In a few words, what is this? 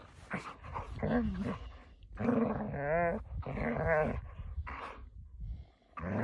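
dog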